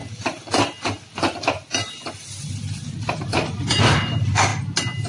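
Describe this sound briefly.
A metal ladle scraping and knocking against a metal kadhai as fried khichdi is stirred and turned.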